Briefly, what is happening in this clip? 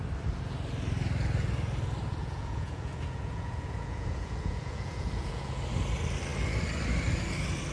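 Road traffic driving past: a few motor vehicles, tuk-tuks and a van among them, go by over a steady low rumble.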